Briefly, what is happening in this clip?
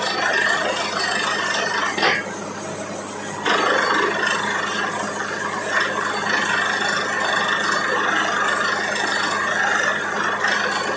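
Borewell drilling rig running: a steady mechanical noise with a constant hum.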